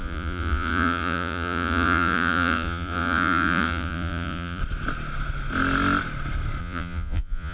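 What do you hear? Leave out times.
Enduro dirt bike engine running under the rider, heard close up as he rides a forest trail, with scattered knocks and rattles from the bike over rough ground.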